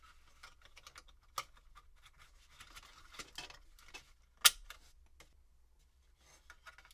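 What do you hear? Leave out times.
Hand work on the inside of a Dell OptiPlex 9020 Micro: scrapes, taps and sharp clicks as parts are fitted, the loudest clicks as laptop-style memory modules are pressed home in their slots.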